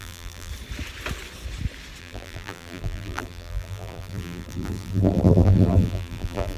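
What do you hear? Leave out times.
Wind rumble and scattered knocks and rattles on a moving camera's microphone.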